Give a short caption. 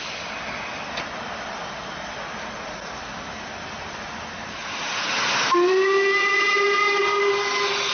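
LMS Stanier Black Five 5MT steam locomotive 44871 hissing steam.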